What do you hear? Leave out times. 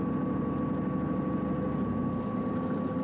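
Cummins ISM diesel engine and Allison B500R automatic transmission of a 2010 MCI D4500CL coach cruising at freeway speed, heard from inside the passenger cabin: a steady drone with road noise and a thin, steady high whine.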